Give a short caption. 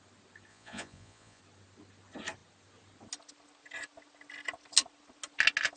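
Scattered light clicks and taps of a metal combination square and marking tool handled against a wooden block on a wooden workbench.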